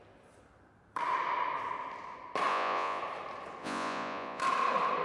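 Pickleball paddles hitting the hard plastic ball in a rally: four sharp pocks roughly a second apart, starting about a second in, each with a ringing echo in a large hall.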